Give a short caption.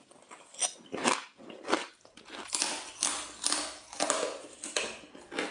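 Frozen matcha ice being bitten and chewed close to the microphone.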